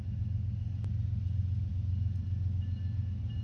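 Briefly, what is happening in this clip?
Union Pacific diesel freight locomotives pulling an intermodal train: a deep engine rumble that grows louder as they approach and go by.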